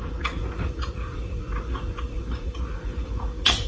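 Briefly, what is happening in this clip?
Close-up chewing of a crunchy hard-shell taco: brittle bites crunching, with a busy run of small clicks and smacks from the mouth.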